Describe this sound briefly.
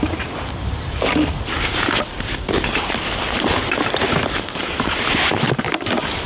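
Camping gear being unpacked by hand: rustling of bags and straps with many scattered sharp knocks and clicks as kit is pulled from a canoe barrel packed with metal cookware.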